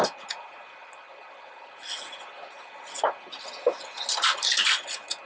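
Pages of a large paper magazine being turned by hand: a sharp slap of paper just at the start, then scattered soft rustles and swishes, with a cluster of them about four and a half to five seconds in.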